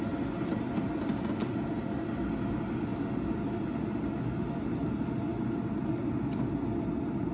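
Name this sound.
electric kettle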